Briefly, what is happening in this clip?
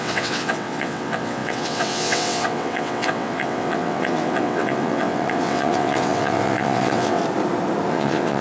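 BMW 7 Series driving, with a steady noise of engine and tyres.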